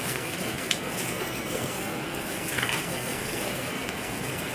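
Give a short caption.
Steady hiss of rain, with a few light ticks and rustles from gloved hands pressing potting soil into a pot.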